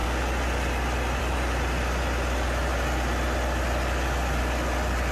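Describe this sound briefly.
Tractor engine running steadily with a deep, low drone.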